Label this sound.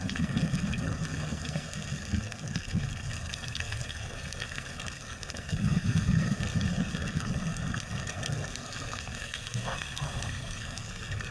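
scuba bubbles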